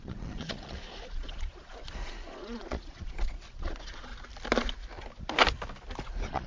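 Sea water sloshing against a small outrigger boat's hull, with a steady low rumble of wind on the microphone. A couple of brief sharp noises about four and a half seconds in.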